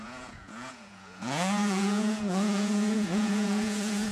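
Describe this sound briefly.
Motocross dirt bike engines revving hard, the pitch rising and falling with throttle and gear changes through turns.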